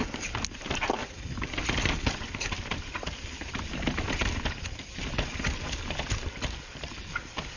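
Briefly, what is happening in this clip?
Nukeproof Dissent 290 RS downhill mountain bike descending a rocky trail: tyres rolling and clattering over rock and dirt, with irregular knocks and rattles from the bike, over a steady rumble of wind on the microphone.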